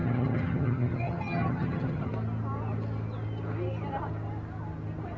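Scattered distant voices over a steady low mechanical hum that weakens about three and a half seconds in.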